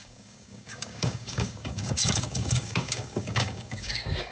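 Cat rummaging among food packages on a refrigerator shelf: irregular light taps, clicks and rustling that begin about a second in.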